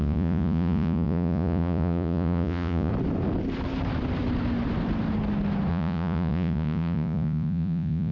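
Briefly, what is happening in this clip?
Honda CBR1000's inline-four engine running under way, its pitch rising and falling slowly with throttle and road speed.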